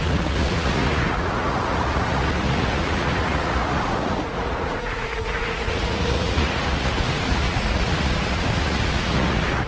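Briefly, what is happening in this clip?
Loud rushing wind on a small quadcopter's onboard camera microphone during fast flight.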